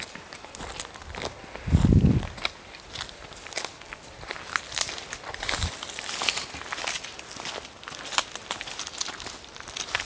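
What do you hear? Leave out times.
Footsteps crunching through dry leaf litter, twigs and grass on a forest floor.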